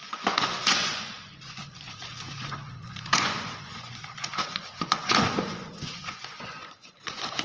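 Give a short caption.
Plastic courier bag and its clear plastic wrap crinkling and rustling as hands grip and pull at it to open the parcel, in irregular crackly bursts.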